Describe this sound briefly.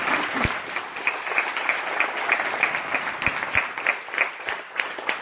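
Audience applauding: a roomful of people clapping steadily, with many sharp individual claps standing out.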